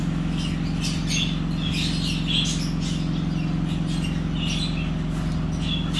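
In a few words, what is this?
hamster pup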